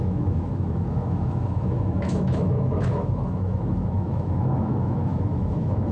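Steady low rumble of a sightseeing tunnel car running along its track, heard from inside the car. Three short, sharp sounds come close together between two and three seconds in.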